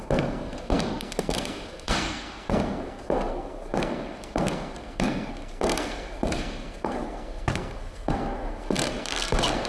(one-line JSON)
{"title": "Art Galery Maribor - walking with technological ears close to the old parquet floor", "date": "2014-10-01 15:02:00", "latitude": "46.56", "longitude": "15.64", "altitude": "273", "timezone": "Europe/Ljubljana"}